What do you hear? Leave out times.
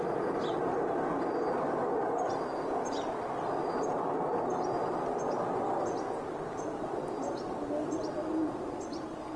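Distant jet engine noise from the Red Arrows' BAE Hawk T1 jets, slowly swelling and fading as the formation loops, with small birds chirping repeatedly over it.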